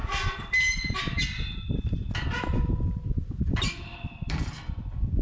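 An irregular series of sharp metallic clanks and clinks, several ringing briefly after the strike, over a steady low rumble.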